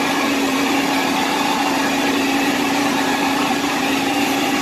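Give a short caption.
Carpet-cleaning machine's motor running steadily.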